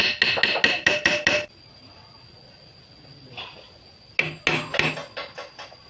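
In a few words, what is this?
power tool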